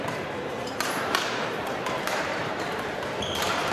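Badminton hall sounds: scattered sharp knocks of rackets hitting shuttlecocks and other small impacts, with a brief high squeak of court shoes near the end, over background chatter.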